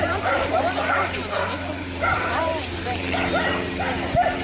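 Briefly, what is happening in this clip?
A dog yipping and whining over and over in short calls, with people talking in the background and a steady low hum underneath.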